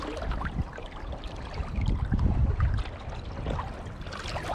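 Shallow river water sloshing and splashing around a wading angler's legs, over a low steady rumble of moving water.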